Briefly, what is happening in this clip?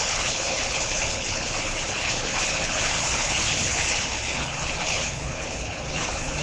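Ground tomato-onion paste sizzling in hot oil in a stainless steel kadai as it is stirred with a spatula: a steady frying hiss.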